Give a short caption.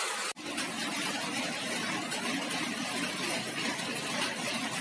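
Steady street traffic noise with a vehicle engine running close by.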